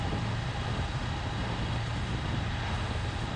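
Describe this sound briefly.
Honda 400X's parallel-twin engine running at a steady cruise, mixed with steady wind and road noise.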